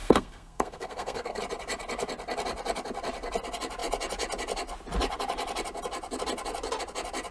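A coin scraping rapidly back and forth across a scratch-off card, rubbing off the coating in quick, even strokes that start about half a second in.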